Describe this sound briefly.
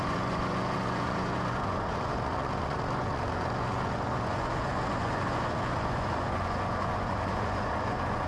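Harley-Davidson V-twin motorcycle engine under way.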